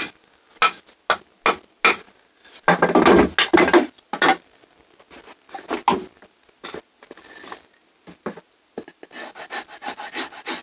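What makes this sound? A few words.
knife on wood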